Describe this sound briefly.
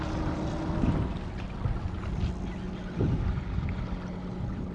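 Boat motor running with the boat under way.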